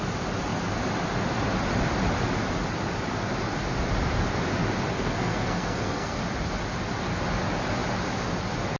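Steady rushing noise of a car driving through a flooded street, the floodwater washing around it. Near the end it cuts suddenly to much louder, steady heavy rain.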